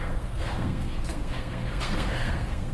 An egg timer signifying that all of the windows may now be closed.
Deutschland